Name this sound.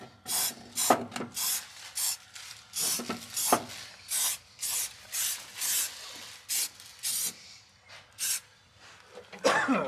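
hand tool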